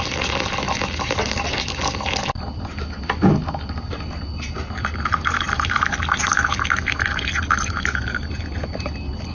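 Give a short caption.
Water poured in a thin stream onto freshly ground coffee in a plastic mesh-filter pour-over dripper.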